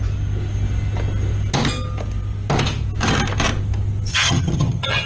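Firebricks and metal tools being knocked and slid about on a torch hearth's bench by a gloved hand. Two sharp knocks about one and a half and two and a half seconds in are followed by a run of scraping and clattering, over a steady low hum.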